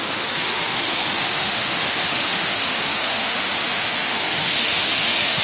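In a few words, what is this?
weir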